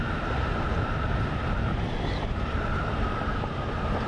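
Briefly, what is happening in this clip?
Honda 160 single-cylinder motorcycle engine running at a steady cruise on a dirt road, mixed with tyre and road rumble. A steady tone sits above the engine's low drone.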